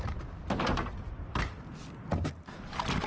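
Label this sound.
firewood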